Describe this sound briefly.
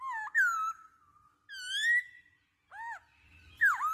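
Black-throated laughingthrush singing.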